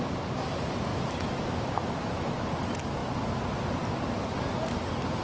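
Steady, even outdoor background hiss, with a couple of faint clicks.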